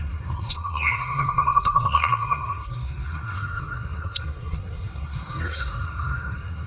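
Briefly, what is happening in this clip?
Birds calling: repeated short chirps falling in pitch.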